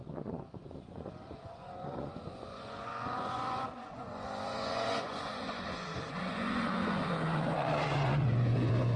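Race car engine at full throttle approaching up the road, its pitch climbing through the gears with gear changes about three and a half and about five and a half seconds in. It passes close by about seven and a half seconds in, loudest there, the pitch dropping as it goes past.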